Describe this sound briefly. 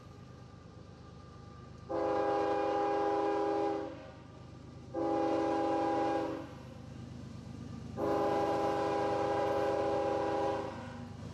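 CSX ES44AH diesel locomotive's multi-chime air horn sounding three blasts for a grade crossing.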